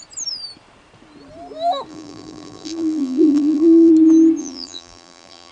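Male greater prairie chicken booming, the low, hollow courtship moan of the mating display, made through its inflated orange neck air sacs. A short boom comes just before one and a half seconds in, then a full boom lasting nearly two seconds from about two and a half seconds in. High, thin falling whistles sound near the start and again about four seconds in.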